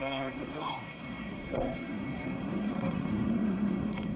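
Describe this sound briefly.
Hill-climb traffic: a heavy Hino truck's diesel engine working steadily under load.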